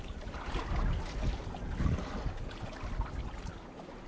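Wind buffeting the microphone, with water washing and slapping against the hull of a small outrigger boat, swelling in gusts about a second and two seconds in.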